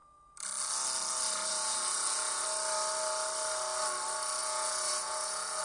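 Jooltool's spinning diamond grit disc grinding fired glass enamel on a metal pendant: a loud, steady grinding whine with hiss that starts suddenly under half a second in, as the piece is pressed to the disc. Before that only the motor's faint running tone is heard.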